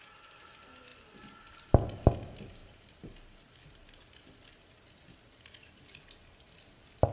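Two quick knocks on a door about two seconds in, then two more near the end, each with a short echoing tail. Under them runs the faint crackle of a fireplace.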